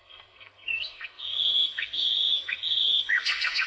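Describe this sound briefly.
Nightingale singing.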